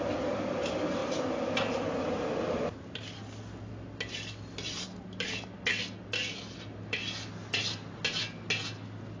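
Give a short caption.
Metal ladle stirring and scraping kottu around a steel wok over a gas flame, with the food sizzling.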